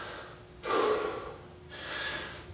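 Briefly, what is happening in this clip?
A man breathing hard from exertion while holding and pulsing a half squat.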